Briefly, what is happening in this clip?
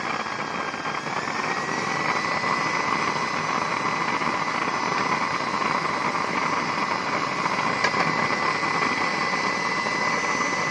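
Used-oil stove burner running on forced air.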